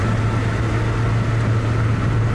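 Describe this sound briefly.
Car driving along a road, heard from inside the cabin: a steady low engine hum with tyre and road noise.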